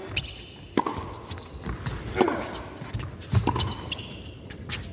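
Tennis rally on an indoor hard court: rackets hit the ball with sharp pops roughly every second, and players give short grunts on some of the shots.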